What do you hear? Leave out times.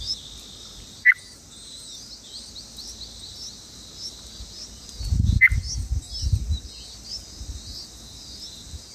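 Birds calling over a steady high-pitched insect drone.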